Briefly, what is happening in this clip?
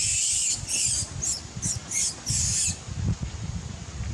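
Macaque giving a series of high-pitched shrieks: two long ones.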